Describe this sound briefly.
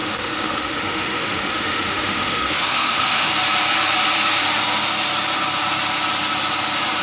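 Sawmill band saw running steadily and cutting acacia logs into slabs.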